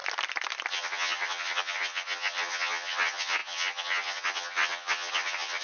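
A crowd applauding, with many hands clapping steadily.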